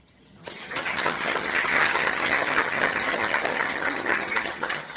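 A small group applauding, many hands clapping quickly together; it starts about a second in and stops just before the end.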